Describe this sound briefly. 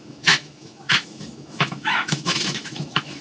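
Kitchen knife cutting tomatoes on a bamboo cutting board.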